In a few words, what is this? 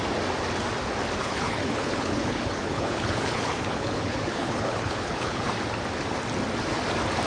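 waves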